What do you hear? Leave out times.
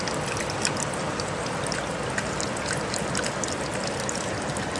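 A small trickle of water running down wet, mossy rocks into the river: a steady gentle splashing hiss, dotted with many tiny drips and splashes.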